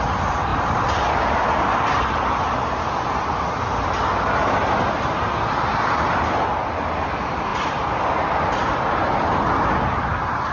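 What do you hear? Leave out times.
Motorway traffic: a steady rush of tyre and engine noise from cars, vans and lorries, swelling and fading as vehicles pass.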